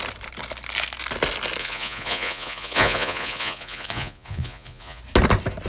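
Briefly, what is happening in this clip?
Plastic storage bin being pulled off a shelf and set down with several sharp thunks, and small plastic bags of LEGO pieces crinkling as a hand rummages through the bin.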